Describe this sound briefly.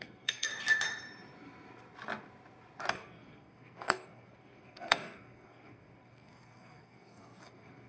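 Metal-on-metal clinks and clicks of a spanner on the nuts and steel strap clamps bolted to a milling machine table, as the clamps are tightened down: a cluster of clinks.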